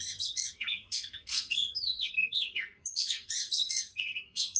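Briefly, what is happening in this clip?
Oriental magpie-robin singing loudly and without a break: a fast, varied run of high whistled phrases, trills and sharp clicking notes.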